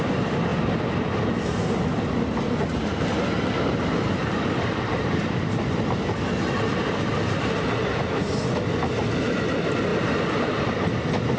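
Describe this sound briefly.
NJ Transit bilevel passenger coaches rolling past at close range: a steady rumble with the wheels clicking over rail joints, and a few brief high-pitched squeaks.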